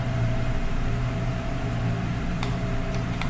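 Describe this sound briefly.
Four short, sharp computer-mouse clicks spread over a steady low hum and hiss of the recording setup.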